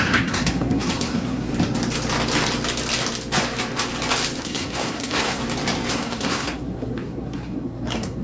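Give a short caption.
A plastic bag of raw nuts rustling and crinkling as it is handled and scooped, with nuts rattling against a plastic measuring cup, irregular and clicky.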